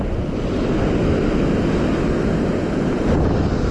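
Steady wind buffeting the microphone over the wash of ocean surf running up the beach around the angler's feet.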